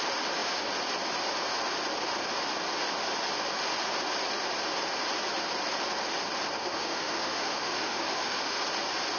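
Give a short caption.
Steady rushing noise of a car driving at speed: tyre and wind noise, an even hiss that stays the same throughout.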